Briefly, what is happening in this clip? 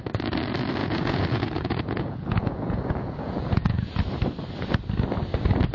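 Fireworks display with aerial shells bursting in quick succession.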